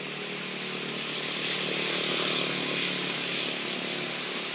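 A motor engine running in the background, growing louder to a peak about halfway through and then easing off, with a steady hiss.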